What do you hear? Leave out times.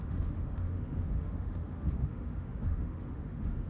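Rolls-Royce Silver Spirit under way, heard from inside the car: a steady low rumble of engine and road noise.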